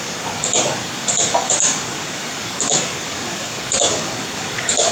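Computer mouse button clicking: about six faint, sharp clicks at irregular intervals, a couple of them doubled, over a faint hiss.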